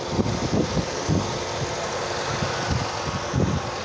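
Car engine idling steadily with a steady hum, its air-conditioning being serviced with gauges hooked up, and irregular low thumps over it.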